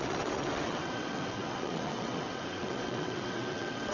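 Steady indoor background hum and hiss, like air conditioning, with a few faint high steady tones from about a second in. No distinct event stands out.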